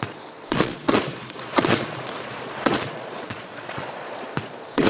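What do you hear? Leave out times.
Pyroworx Flashpoint 30mm 100-shot compound barrage cake firing.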